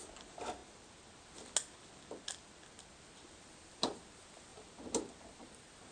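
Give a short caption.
Irregular small clicks and taps of a plastic wiring connector being pushed home and a hand screwdriver working screws into a tumble dryer's sheet-metal back panel.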